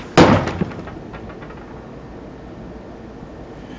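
A hard punch with a 3D-printed ABS knuckle duster into a mounted 2x4: one sharp, loud smack about half a second in, followed by a few small clicks. The blow busts out the top of the printed finger and the bottom of the finger guard.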